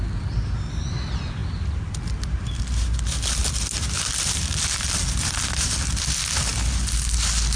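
Dry fallen leaves crunching and crackling underfoot, a run of sharp rustles starting about two seconds in and growing louder toward the end.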